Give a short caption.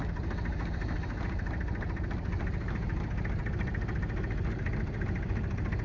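Tractor engine running steadily at a constant speed, driving a homemade wire-rope winch through a PTO cardan shaft.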